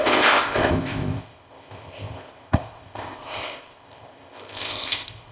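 Hands handling food on a kitchen board: a rustling for about a second and a half, then a single sharp click nearly two and a half seconds in and softer handling sounds after it.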